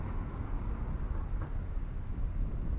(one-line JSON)
{"title": "car and wind", "date": "2010-06-16 13:35:00", "description": "愛知 豊田 wind car", "latitude": "35.14", "longitude": "137.15", "altitude": "89", "timezone": "Asia/Tokyo"}